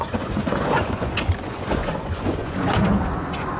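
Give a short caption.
Knocks and thumps of cargo being loaded into the back of a van.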